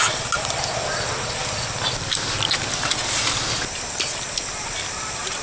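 A few light, scattered clinks of a steel serving spoon against a steel bowl as curry is ladled out, with a short pitched call near the end.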